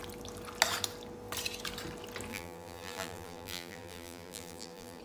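A spoon stirring cooked tapioca and sardine pieces in a metal pressure-cooker pot: soft wet squishes with a few light clicks of the spoon against the pot, over a faint steady hum.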